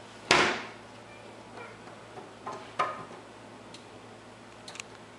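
A loud wooden thump about half a second in, then a few lighter knocks and clicks: a small child shifting about inside a closed wooden cabinet.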